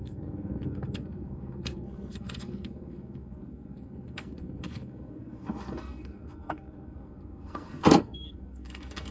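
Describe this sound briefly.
Air fryer being handled: a low steady hum with scattered small clicks.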